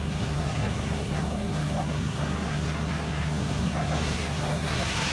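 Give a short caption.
An engine running steadily, a low even drone.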